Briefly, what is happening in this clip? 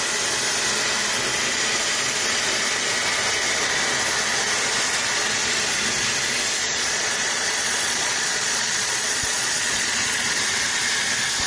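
CNC gantry plasma cutter cutting sheet metal: the plasma arc and its compressed-air jet make a loud, steady hiss throughout.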